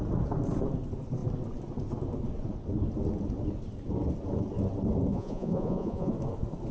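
Rolling thunder: a low rumble that is loudest at the start, dies down, then swells again about three and a half seconds in.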